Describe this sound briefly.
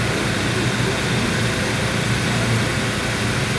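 Steady background noise: a low, unchanging hum under an even hiss, with no distinct events.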